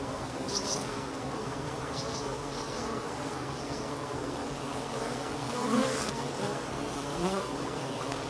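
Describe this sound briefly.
Honeybees buzzing at a hive entrance: a steady hum of many wings.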